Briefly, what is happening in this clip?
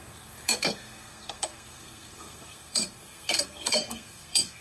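About a dozen irregular sharp metallic clicks and clinks as the air line is worked onto the brass elbow fitting on the back of a train horn kit's air tank.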